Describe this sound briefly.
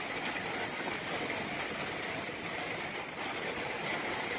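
Steady loud rush of air through sheet-metal ductwork under a duct-cleaning vacuum, an even hiss that carries on without a break.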